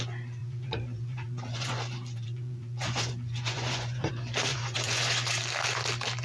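Plastic wrap crinkling and rustling as skeins of yarn are handled and pulled from the shipping box, in scattered soft bits that thicken into a denser rustle near the end. A steady low hum runs underneath.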